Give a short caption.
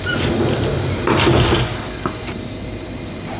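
Tennis balls struck by racquets in rallies.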